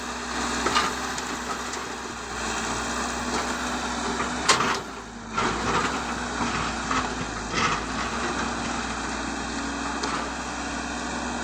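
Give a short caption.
Cat 312 hydraulic excavator's diesel engine running steadily under working load, with repeated clatter and knocks as the bucket digs into rocky soil and dumps dirt and stones into a dump truck's steel bed.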